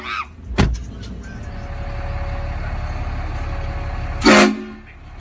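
Two short, loud blasts of a truck-mounted train horn, one right at the start and one just before four and a half seconds in, with a sharp knock about half a second in and steady engine and street noise between them.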